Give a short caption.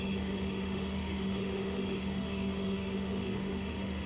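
A steady low electrical or mechanical hum, unchanging throughout.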